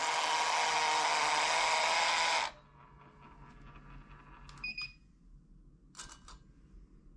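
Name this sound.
toy mechanism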